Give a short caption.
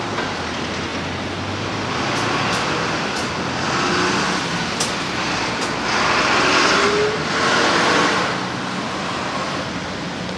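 Road traffic: cars and vans passing on a seaside road.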